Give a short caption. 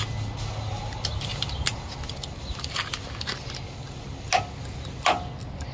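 Small hex key turning a set screw into a steel pulley hub.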